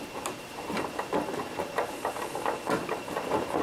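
Small screwdriver driving a self-tapping screw into the plastic cab of a 1/14 Tamiya Grand Hauler model truck: a run of irregular small clicks and creaks as the screw threads in, the loudest nearly three seconds in.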